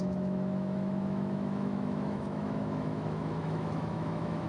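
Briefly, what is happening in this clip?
Subaru Impreza WRX STI's turbocharged flat-four engine pulling at motorway speed, heard from inside the cabin with tyre and road noise.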